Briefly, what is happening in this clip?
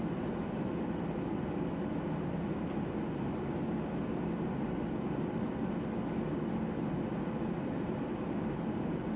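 Steady rumble of a jet airliner heard from inside the passenger cabin, even and unchanging.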